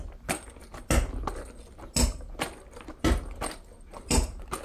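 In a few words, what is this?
toy ball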